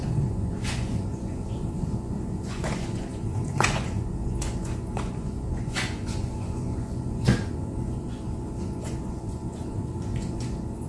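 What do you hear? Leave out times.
Raw whole chickens being handled and set down on a plastic tray.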